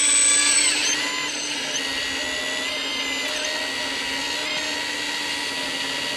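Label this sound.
hydraulic pump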